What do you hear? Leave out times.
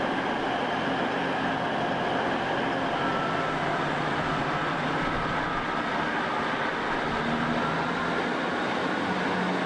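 Diesel multiple-unit passenger trains running at a station platform. There is a steady engine and rail noise with faint whining tones as the units move along the platform.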